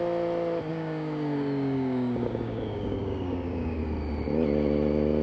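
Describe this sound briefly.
Exhaust of a Triumph Street Triple 675's inline-three engine through an aftermarket Roads Italia silencer with its dB killer in. The engine note falls steadily as the bike slows.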